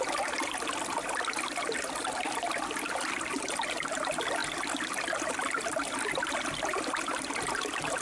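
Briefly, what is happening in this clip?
Small forest stream running over stones in a little waterfall: steady splashing and trickling water.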